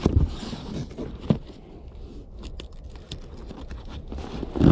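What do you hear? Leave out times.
Fabric rustling and crinkling with soft bumps as a rolled sleeping pad, stuff sacks and their webbing straps are handled and shifted on a carpeted load floor.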